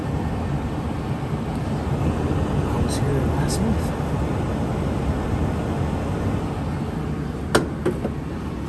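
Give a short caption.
Bryant furnace blower running with a steady hum.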